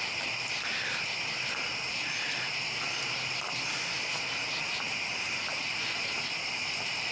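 A steady chorus of insects trilling, with a fine, even pulse. A few faint clicks sound over it.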